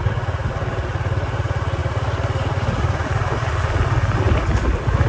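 Small motorbike engine running steadily at low riding speed, a low pulsing hum heard from the rider's seat, with a light hiss of wind and road noise over it.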